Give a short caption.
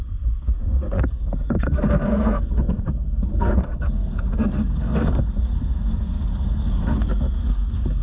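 Windsurf board planing at speed: water rushing and hissing off the hull, with irregular slaps as the board hits chop, under heavy wind rumble on the microphone.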